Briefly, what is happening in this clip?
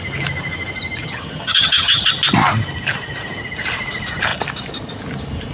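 Wetland animal chorus: insects buzz steadily and high, with a fine trill running under them.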